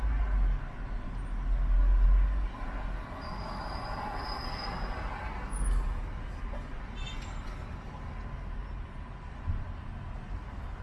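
City traffic noise heard while driving: a steady low road rumble that surges briefly near the start and about two seconds in, with a swell of passing-vehicle noise in the middle and a few faint high squeaks.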